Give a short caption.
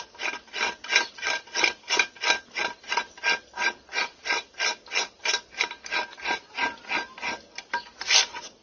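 Cicadas singing.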